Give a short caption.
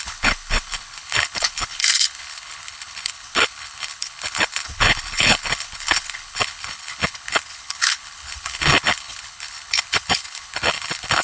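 Hobby nippers snipping plastic model-kit parts off the runner.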